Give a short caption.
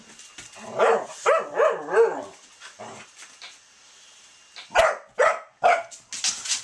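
A pit bull and a puppy play-fighting over a slipper.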